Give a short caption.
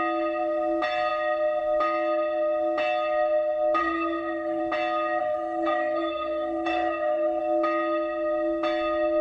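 Church bells ringing.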